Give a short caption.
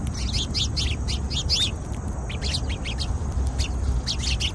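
A flock of house sparrows chirping, in irregular bursts of quick, overlapping chirps.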